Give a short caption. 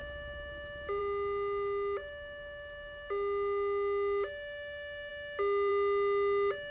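Railway level-crossing warning alarm sounding a repeating two-tone signal, a low note and a higher note alternating, over the noise of a passing train.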